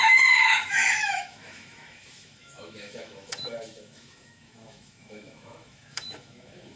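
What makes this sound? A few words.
rooster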